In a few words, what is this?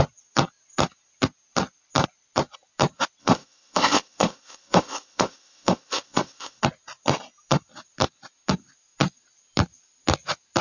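ticking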